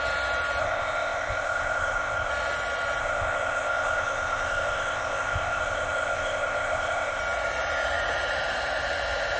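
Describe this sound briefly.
Electric heat gun running steadily, blowing hot air to shrink heat-shrink tubing over wire splices: a continuous rush of air with a steady high whine in it.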